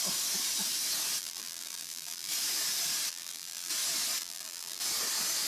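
Plasma cutter torch on an ArcDroid CNC robot cutting through sheet metal: a steady, high-pitched hiss of the air-plasma arc that runs without a break.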